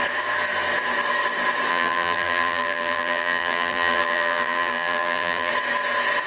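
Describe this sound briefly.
Värnamo metal shaper running steadily: a constant mechanical whine from its motor and ram drive, holding a few steady pitches over a hiss, with no change through the stretch.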